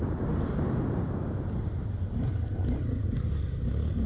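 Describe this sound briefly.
Police motorcycle engine running as the bike rides over rough dirt and grass, its pace rising and easing.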